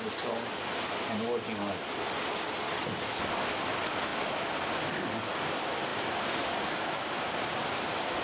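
Fast, rhythmic scraping of a hand tool on the face of a millstone, about seven strokes a second. About three seconds in it stops and a steady rushing noise takes over.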